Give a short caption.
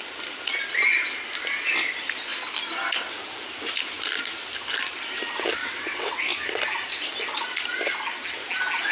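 Eating sounds: soft clicks and smacks of chewing and of fingers mixing rice and curry on a steel plate, with birds chirping now and then in the background and a steady high-pitched whine.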